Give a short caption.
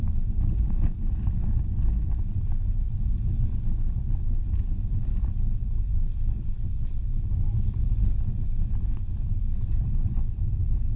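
Renault Clio driving along a rough dirt and gravel road: a steady, loud low rumble of engine, tyres and suspension.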